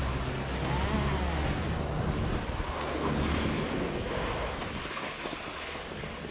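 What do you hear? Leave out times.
Wind buffeting the microphone and the hiss of snowscoot boards sliding over packed snow on a downhill run.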